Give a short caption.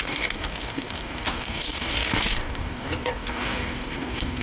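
Scattered small crackles and clicks from a wood-burning tent stove with a pot of soup simmering on it.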